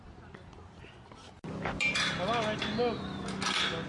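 Sharp metallic clinks and rattling from a chain-link backstop fence, starting about halfway through, with children's voices faintly behind.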